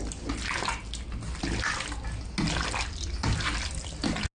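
A hand squishing and kneading raw beef chunks in a wet marinade of beer, potato starch and seasonings in a stainless steel bowl: a fairly faint run of short, wet squelches, about six, under a second apart, cutting off suddenly near the end.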